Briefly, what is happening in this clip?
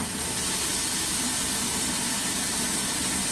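3D-printed rocket engine swirl injector spraying water atomized by compressed air in a cold-flow test: a loud, steady hiss that starts suddenly.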